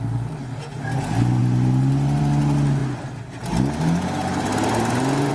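Jeep Cherokee XJ engine revving under load as the lifted truck crawls over boulders. The revs climb about half a second in, dip briefly and pick up again near the middle, then fall away at the end.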